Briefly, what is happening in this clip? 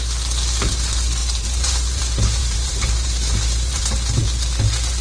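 Mashed potato pancake with onion and garlic sizzling steadily in a frying pan, with scattered light taps and scrapes of a fork and spatula against the pan as it is pushed and shaped.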